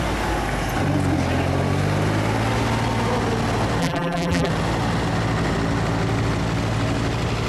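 Tractor engine running, dipping in pitch and picking up again about half a second in, then holding steady.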